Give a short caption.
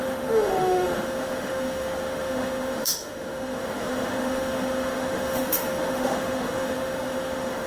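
Steady electrical hum with a constant tone, with a few faint clicks.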